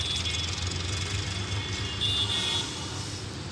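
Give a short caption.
WAP-5 electric locomotive and its train approaching slowly, a steady low rumble, with brief high-pitched tones coming and going.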